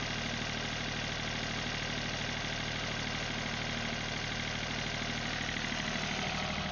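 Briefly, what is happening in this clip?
Yanmar mini-excavator's diesel engine running steadily, warm at operating temperature.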